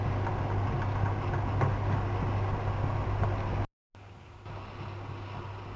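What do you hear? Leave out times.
Masala frying in a pan and being stirred with a wooden spatula, with a few light scrapes against the pan, over a steady low hum.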